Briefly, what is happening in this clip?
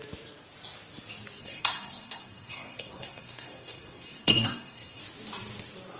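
Hands kneading wheat-flour dough in a stainless steel plate, with soft rubbing and small clicks throughout.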